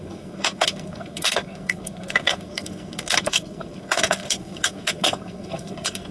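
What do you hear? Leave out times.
Thin plastic water bottle crinkling and crackling in irregular sharp clicks as it is squeezed while someone drinks from it.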